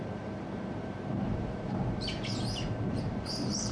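A run of short, high chirps, like small birds calling, starting about halfway in, over low steady room noise.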